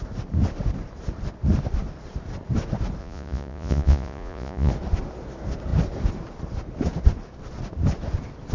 berlin: maybachufer - walking the bags: walking bag #0015 by walking hensch
walking the bags
Berlin, Germany, 1 July